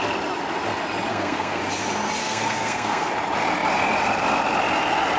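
Tatra 815 8x8 trial truck's diesel engine running steadily under load as the truck crawls across a steep dirt slope, with a short burst of air hiss about one and a half seconds in.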